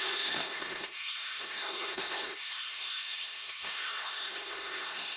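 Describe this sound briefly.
A utility knife scraping and clicking faintly as it cuts a cardboard template and scribes around it on sheet metal.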